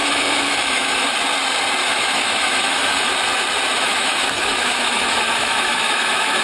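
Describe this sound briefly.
Radio-controlled buggy's motor and drivetrain whining, heard from a camera mounted on the car.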